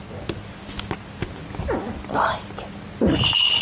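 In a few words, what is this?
puppy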